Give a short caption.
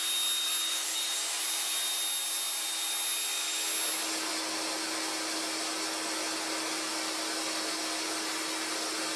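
Dust extractor running with a steady rush of air.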